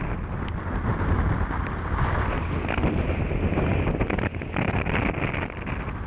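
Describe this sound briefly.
Wind buffeting the microphone on a small outboard boat running at speed across choppy water: a loud, dense rushing that swells and dips, with the motor and water noise underneath and a few short knocks as the hull meets the chop.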